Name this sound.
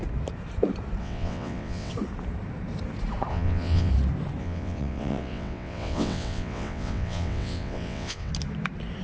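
outdoor ambience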